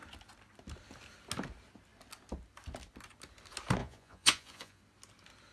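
Scattered plastic clicks and knocks from the Dyson DC15 Animal ball vacuum being handled, with two louder sharp knocks about four seconds in; the motor is not running.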